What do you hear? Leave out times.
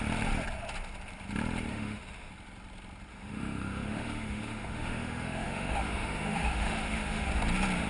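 BMW F800GS parallel-twin engine running under changing throttle on a dirt road climb.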